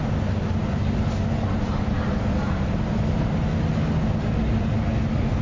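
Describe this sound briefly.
A ferry's engines running with a steady low hum and drone, heard inside the passenger cabin while under way.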